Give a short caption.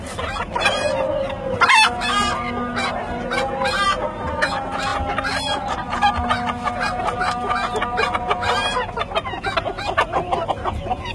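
Fancy bantam chickens clucking and calling.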